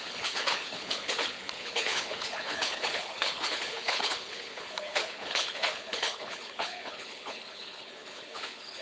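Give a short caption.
Wheels of a moving Indian Railways passenger train clattering over rail joints and points, heard loud through an open coach doorway.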